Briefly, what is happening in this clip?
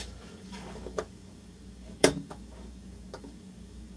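Light, scattered clicks and knocks of a small plastic switch case and its circuit board being handled and worked loose by hand, with small pliers laid down on a table.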